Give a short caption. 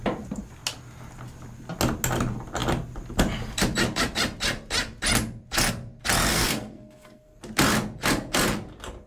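Cordless impact driver running in short bursts of rapid hammering as it cinches down the bolts of camper shell clamps, with clacks and knocks as the clamps are set on the bed rail.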